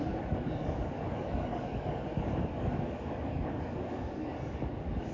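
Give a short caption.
Electric commuter train running along the tracks below: a steady rumble of wheels on rails, broken by scattered knocks.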